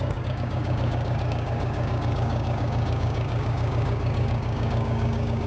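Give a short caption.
Farmall 450 tractor engine started on the dash starter button: a brief crank.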